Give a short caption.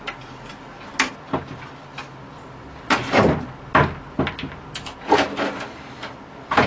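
A cat scrabbling and clawing at the side of a plastic computer tower case.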